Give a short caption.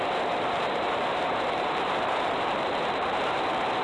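Electric FPV model plane in flight heard through its onboard audio: a loud steady rush of wind and airflow.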